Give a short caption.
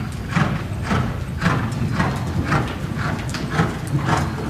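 Hoofbeats of a ridden horse moving steadily on soft arena dirt.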